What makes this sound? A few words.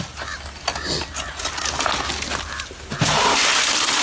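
concrete pouring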